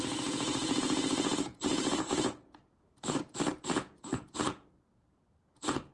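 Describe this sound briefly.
Milwaukee M12 Surge hydraulic impact driver driving a small screw into wood with the trigger feathered to keep torque low.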